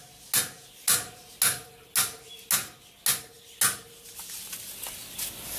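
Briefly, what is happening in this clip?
Small sledgehammer striking steel over and over, each blow with a short metallic ring.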